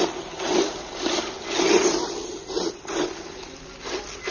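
Battery-powered RC buggy driving on dirt, its electric motor whirring in short throttle bursts about every half second, with the tyres scraping over the grit.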